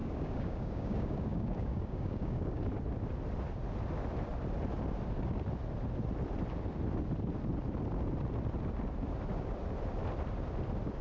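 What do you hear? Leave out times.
Wind blowing steadily across the microphone, a loud low rush, with the wash of open sea beneath it.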